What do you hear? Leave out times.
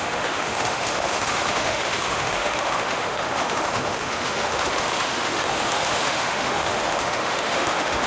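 Model train running along the layout's track: a steady rushing noise dotted with many small clicks.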